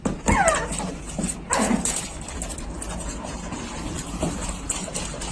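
Small puppy whimpering: two short, high whines that fall steeply in pitch, about half a second and two seconds in, with fainter scuffling noise after.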